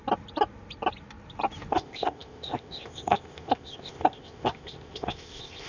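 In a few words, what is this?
hen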